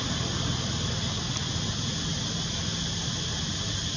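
Steady high-pitched insect drone over a low background hum, unchanging throughout, with one faint tick about one and a half seconds in.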